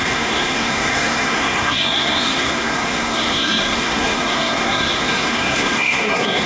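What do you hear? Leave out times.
Steady machine hum under scattered small clicks and taps from small parts and a power cord being handled.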